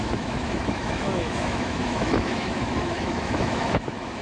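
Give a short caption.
Passenger express train running at speed, heard from inside a coach: a steady rumble of wheels on the rails with a few sharp clicks.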